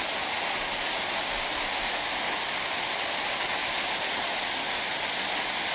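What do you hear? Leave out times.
Waterfall.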